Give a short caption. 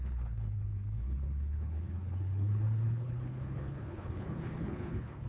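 1947 Chrysler Town & Country's 323 cubic-inch L-head straight-eight engine heard from inside the car while driving.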